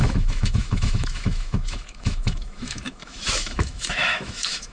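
Water glugging from a plastic bottle as a man drinks in quick gulps, a rapid run of low pulses that fades out after about two seconds. Then come a couple of hard, airy breaths out, as after eating very hot chilli wings.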